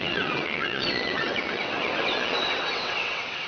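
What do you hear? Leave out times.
Nature ambience opening a progressive rock track: birds calling in short chirps and quick glides over a steady background noise, which slowly gets quieter.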